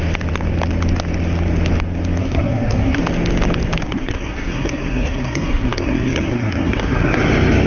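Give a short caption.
A vehicle engine runs steadily under a dense crackling, rustling noise.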